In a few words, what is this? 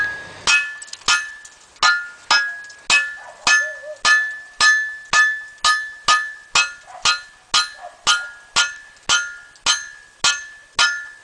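anvil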